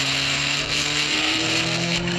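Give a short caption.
Honda CBR sport bike's engine, heard from a camera on the bike, accelerating hard through the gears.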